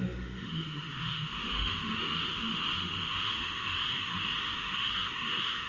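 A steady, high-pitched chorus of calling animals in the background, fading in about a second in and easing off near the end.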